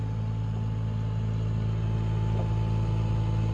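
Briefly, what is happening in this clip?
Kubota U10-3 micro excavator's diesel engine running steadily while it lifts a bulk bag of gravel.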